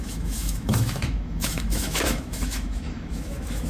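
A deck of tarot cards being shuffled and handled by hand, with two louder card clicks about one second and just over one and a half seconds in.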